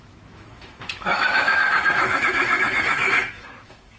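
A high, quavering whinny-like call, starting about a second in, lasting about two seconds and cutting off sharply.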